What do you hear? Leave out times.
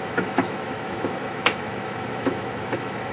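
Light, irregular clicks and taps of a metal BGA reballing jig and its stencil being handled and turned in the hands.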